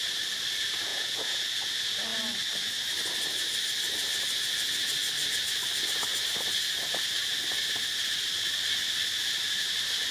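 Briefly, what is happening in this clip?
Steady, high-pitched drone of insects, holding an even pitch throughout.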